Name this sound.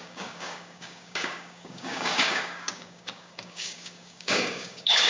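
power tool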